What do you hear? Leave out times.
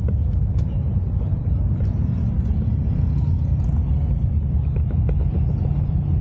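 Honda GoldWing F6B's flat-six engine running at low speed, a steady low rumble as the motorcycle rolls slowly along.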